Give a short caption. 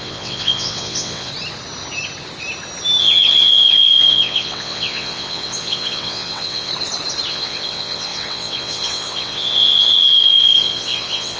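Black-headed Sibia singing.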